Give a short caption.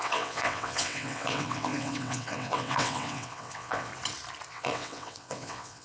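A wooden spoon stirring chunks of pork and taro in a stainless steel pot, with scattered knocks of the spoon against the pot over a low sizzle of the meat frying.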